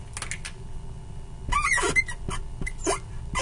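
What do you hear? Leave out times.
Marker tip squeaking on a chalkboard in short, irregular strokes as numbers are written.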